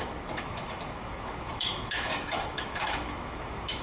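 Hand ratchet clicking in a few short, separate spells as the bolts on an exhaust flange are tightened.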